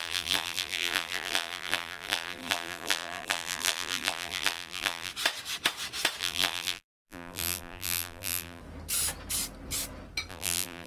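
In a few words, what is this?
cloth rubbing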